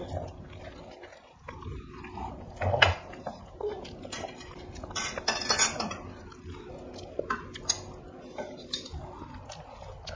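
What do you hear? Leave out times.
Chewing and fingers mixing rice on stainless steel plates, with scattered small clicks.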